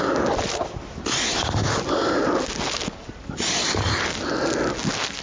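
A man breathing hard under exertion, with loud forceful breaths through the mouth every second or two and short pauses between them. A few dull thumps are heard, about two seconds apart.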